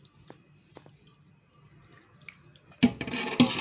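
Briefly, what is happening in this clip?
A metal serving spoon clinking and scraping against metal pots as chicken curry is spooned over rice.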